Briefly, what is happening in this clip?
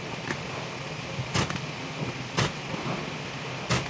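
Pneumatic upholstery staple gun firing staples into a wooden frame to fasten fabric: sharp shots, some single, some in quick groups of two or three, about fourteen in all at irregular intervals.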